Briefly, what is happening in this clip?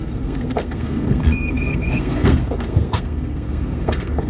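Blue Bird RE school bus's rear-mounted CNG engine running at low speed while a backup alarm beeps steadily.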